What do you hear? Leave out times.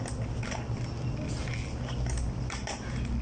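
Footsteps and light irregular clicks and taps on a hard floor.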